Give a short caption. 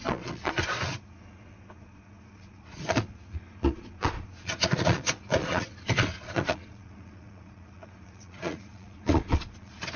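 Hard-drive trays being unlatched and slid out of the front bays of a QNAP TS-831X NAS, the drives handled and set down: clicks and scraping in four spells with short pauses between.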